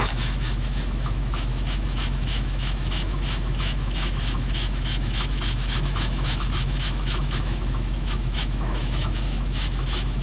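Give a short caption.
Pencil strokes on drawing paper: faint, quick scratching in runs of shading strokes.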